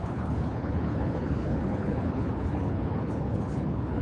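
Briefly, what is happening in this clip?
Steady city street noise of passing road traffic, with a couple of faint knocks.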